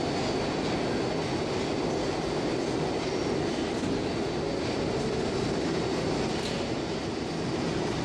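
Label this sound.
subway train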